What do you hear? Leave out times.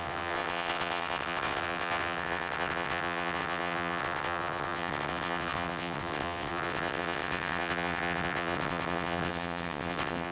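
Heavy machinery engine running with a steady low rumble, with many short sharp knocks and clanks throughout.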